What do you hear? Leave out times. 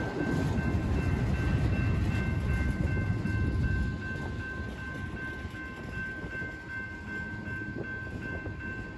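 Freight train of tank cars rolling past at a grade crossing.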